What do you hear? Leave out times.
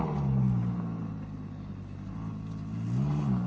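Ferrari Purosangue's naturally aspirated 6.5-litre V12 engine revving in three blips.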